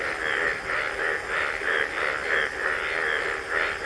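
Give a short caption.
Steady rain falling on the forest: a dense hiss made of many small drops, with the level flickering unevenly.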